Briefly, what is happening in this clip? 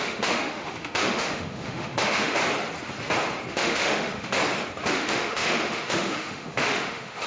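Heavy hailstorm: large hailstones pelting the ground in a dense, continuous hiss of falling ice, with frequent loud thuds of single stones striking.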